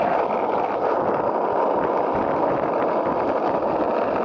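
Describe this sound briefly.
Skateboard wheels rolling on an asphalt path: a steady, loud rolling roar with a few scattered clicks from the board over small bumps.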